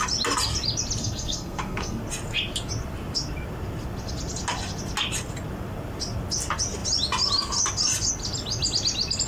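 Small birds chirping in quick twittering runs, with a few light clicks among them.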